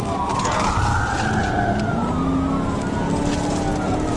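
Police car siren wailing in slow rising and falling sweeps, heard from inside the patrol car over its engine and road noise.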